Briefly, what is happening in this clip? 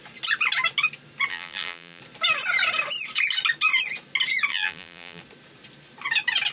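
A baby squealing and cooing in a string of short high-pitched bursts that glide up and down in pitch.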